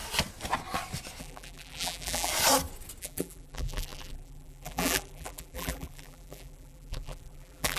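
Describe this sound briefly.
Crumpled newspaper packing being handled and pulled out of a shipping box by hand, crinkling with some tearing in irregular bursts.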